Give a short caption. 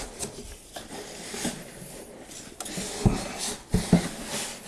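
Cardboard box and foam packing scraping and rustling as a heavy LED light panel is lifted and slid out.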